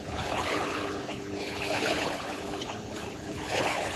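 Small waves lapping at the water's edge in a light breeze, coming in soft swells every second or so, over a faint steady hum.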